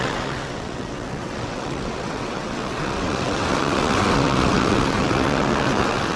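Ocean surf breaking and washing up a sandy beach: a steady rushing wash that dips about half a second in, swells to its loudest around three and a half to four and a half seconds in, then eases.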